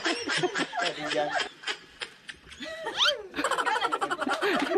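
A person laughing hard in quick repeated ha-ha sounds, trailing off about two seconds in. A quick rising glide in pitch follows, then more rapid laughing near the end.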